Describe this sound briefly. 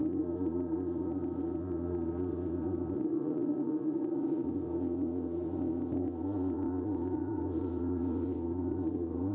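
Large planetary gong tuned to Jupiter, played continuously with a mallet in a gong bath: a dense, unbroken wash of many overlapping ringing tones at a steady loudness, kept going by soft repeated strokes.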